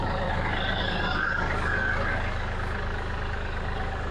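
Kioti CK4020 compact tractor's diesel engine idling steadily, with a brief higher-pitched sound about a second in.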